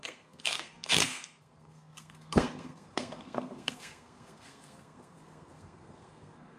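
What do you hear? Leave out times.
Hand handling of a removed brake booster, master cylinder and tools on a metal tool cart.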